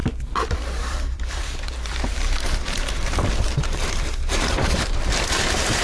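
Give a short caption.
Paper rustling and crinkling as a paper jewelry bag and a printed card are handled, in irregular swells with scattered sharp clicks and taps. A steady low hum runs underneath.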